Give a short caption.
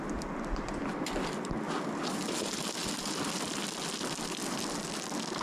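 Boots crunching on loose scree, with small stones clattering and trickling.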